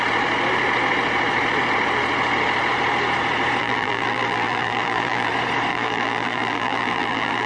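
Fire department ladder truck's diesel engine idling steadily, a low even hum under a constant hiss.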